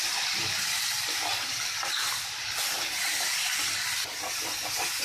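Green jackfruit pieces sizzling steadily as they fry in oil in a kadai, stirred with a wooden spatula, with one sharp click about two seconds in.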